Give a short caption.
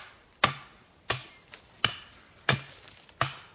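Wood being chopped.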